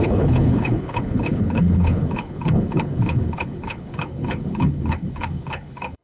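Clock ticking steadily, about three ticks a second, over a low, uneven hum that is loudest in the first half and weakens towards the end.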